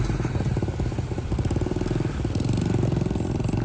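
Pocket bike's small single-cylinder engine running as it is ridden along, a rapid steady putter that grows a little louder about two and a half seconds in.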